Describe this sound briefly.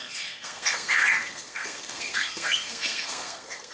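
Barnard's parakeets calling: bursts of rapid, sharp, repeated notes, broken by short pauses.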